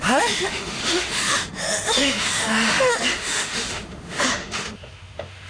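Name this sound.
gasping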